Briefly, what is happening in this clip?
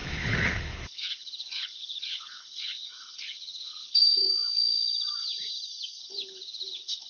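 Small waves washing onto a sandy beach, the surf noise swelling and easing.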